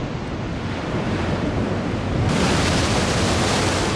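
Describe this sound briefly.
Heavy surf crashing against limestone sea cliffs.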